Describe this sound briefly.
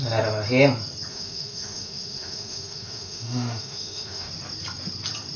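Steady chorus of night insects, a high, fast-pulsing trill that runs on without a break.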